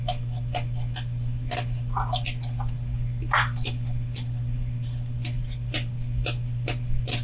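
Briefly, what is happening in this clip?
Fiberglass mesh tape being handled and trimmed.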